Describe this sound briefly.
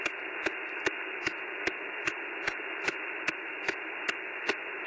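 Shortwave receiver's single-sideband audio on the 17-metre band.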